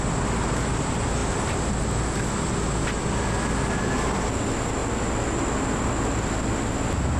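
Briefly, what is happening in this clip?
Steady traffic noise, with car engines running in the drive-thru lane.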